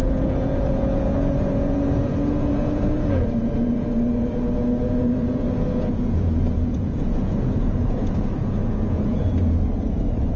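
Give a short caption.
Audi B9 RS4's twin-turbo 2.9-litre V6 with a Milltek exhaust, heard from inside the cabin, pulling under load with its pitch slowly climbing.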